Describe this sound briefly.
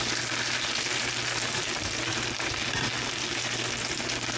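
Grated-potato and egg omelette mixture sizzling and crackling as it fries in hot coconut oil in a nonstick frying pan over medium heat. A fork scrapes and taps against the pan a few times as it spreads the mixture.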